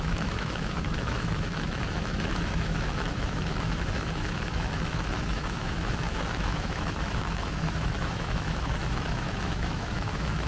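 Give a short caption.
Steady rain falling, with many small drops ticking on surfaces, over a low steady hum.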